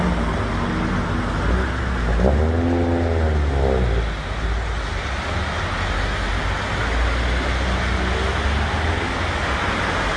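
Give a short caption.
Cars driving through deep floodwater: engines running with a steady low rumble over the splash and churn of water around the wheels.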